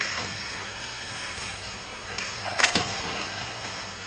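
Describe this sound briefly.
Ice hockey play close to the goal: skates scraping on the ice with a few sharp knocks of sticks and puck, over a steady low hum.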